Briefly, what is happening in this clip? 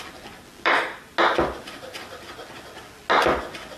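Chef's knife chopping dill on a wooden cutting board: irregular sharp knocks of the blade on the board, about a dozen loud strikes with lighter taps between.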